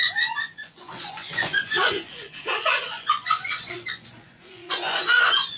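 Women laughing in several rounds of quick, high-pitched ha-ha-ha pulses, with short pauses between rounds.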